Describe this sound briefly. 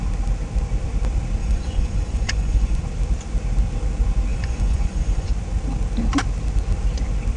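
Steady low background rumble, with a few sharp clicks.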